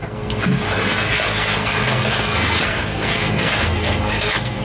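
Whole roast chicken being torn apart by hand close to the microphone: a run of crackling, rasping strokes as the skin and meat pull away.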